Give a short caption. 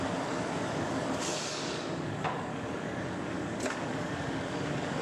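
Leblond model NI heavy-duty engine lathe running with its spindle and chuck turning at about 182 RPM: a steady drive and gearing noise, quiet for a machine of its size.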